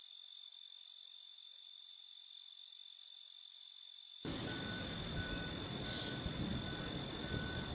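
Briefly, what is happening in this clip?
A steady high-pitched whine made of two tones over a low hiss.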